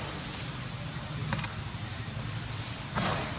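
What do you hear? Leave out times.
An insect's steady, high-pitched, unbroken drone over a low steady rumble, with three brief swishes.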